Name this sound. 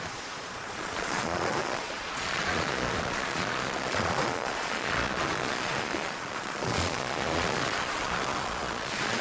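ocean waves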